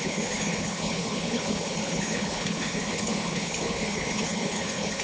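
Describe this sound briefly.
Kubota D850 three-cylinder diesel engine running at a steady speed, with a few light metal clinks from a wrench on the engine.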